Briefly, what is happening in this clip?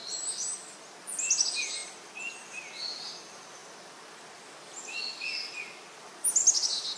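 Songbirds singing.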